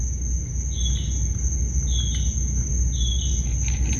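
Night insects calling: a steady high-pitched trill, with a shorter chirp repeating about once a second, over a low steady hum.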